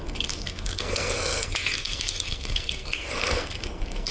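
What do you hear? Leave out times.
Close-miked eating of a hard-boiled egg: biting and wet chewing with small crackles and clicks of the mouth.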